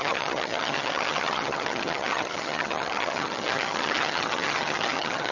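A string of firecrackers going off in a loud, rapid, unbroken crackle.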